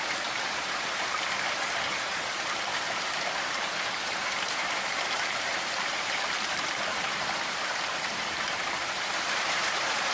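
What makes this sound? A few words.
rain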